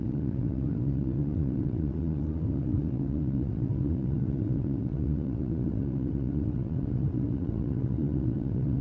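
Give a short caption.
Steady cabin noise of a Boeing 737-800 climbing out after takeoff, heard from a window seat over the wing: an even, low rumble of its CFM56-7B engines and rushing air, with a faint steady whine above it.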